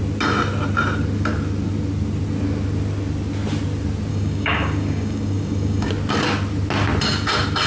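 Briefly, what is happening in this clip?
Light metal clinks and taps from a titanium alcohol stove and its folding metal pot stand being handled on a metal tabletop.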